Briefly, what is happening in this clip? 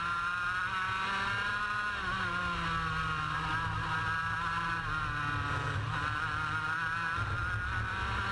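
Racing kart's two-stroke engine at full racing pace.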